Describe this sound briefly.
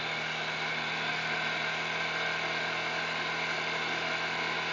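ATV engine running steadily as the quad travels a dirt trail, an even drone that holds one pitch.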